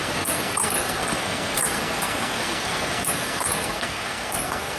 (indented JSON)
{
  "title": "Pirita Beach Tallinn, swings and sea noise",
  "date": "2010-05-21 16:45:00",
  "description": "recording from the Sonic Surveys of Tallinn workshop, May 2010",
  "latitude": "59.48",
  "longitude": "24.84",
  "altitude": "9",
  "timezone": "Europe/Tallinn"
}